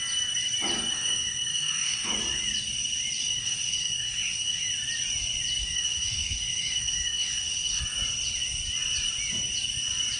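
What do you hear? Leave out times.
A dusk chorus of forest insects: steady, high-pitched trilling that pulses rapidly, with scattered short chirping calls.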